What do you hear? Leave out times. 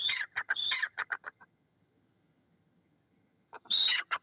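Grey francolin calling.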